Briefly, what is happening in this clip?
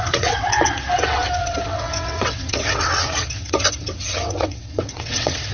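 A metal spatula stirring and scraping a thick ground-tomato masala paste as it fries in a metal kadai. A steady sizzle runs under frequent sharp scrapes and clinks of the spatula against the pan.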